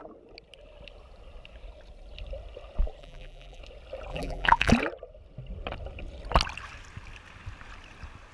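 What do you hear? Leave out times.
Sea water heard from just under the surface: a muffled churning and bubbling, broken by several louder rushes of splashing.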